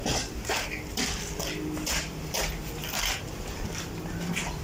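Footsteps on a gritty, debris-strewn concrete floor, irregular sharp steps about twice a second.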